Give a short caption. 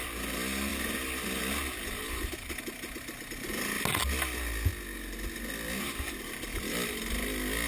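Dirt bike engine revving up and down as it is ridden along a rough woodland trail.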